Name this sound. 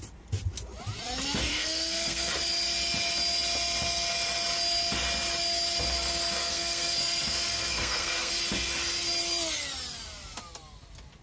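vacuum cleaner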